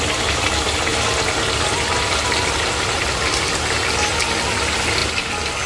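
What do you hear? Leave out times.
Mutton pieces frying in ghee and masala in a pan.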